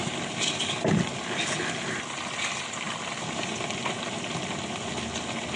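Small knife slicing a bell pepper into thin strips by hand: faint crisp cuts and clicks, with one louder short knock about a second in.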